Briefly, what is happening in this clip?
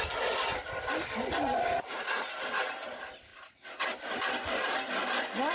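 Maize kernels popping and scraping in a lidded pan over a wood fire as a stick stirs them.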